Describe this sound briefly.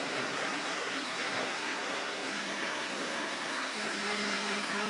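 Several OO-gauge model trains running past on the layout, among them a Wills kit-built Crab 2-6-0 on a goods train and a Hornby Dublo circus train on three-rail track: electric motors humming steadily and wheels running over the rails.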